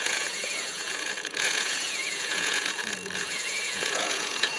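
Fishing reel's ratchet mechanism clicking as a hooked catfish is played on the line.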